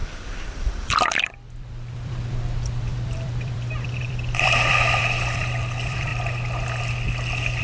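Splash as a waterproof camera goes under the surface of a swimming pool about half a second in, then muffled underwater sound with a steady low hum. A little over three and a half seconds in, two swimmers jumping in set off a sudden, continuing rush of bubbling water heard underwater.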